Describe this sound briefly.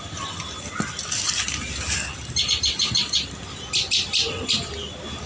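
A small bird chirping.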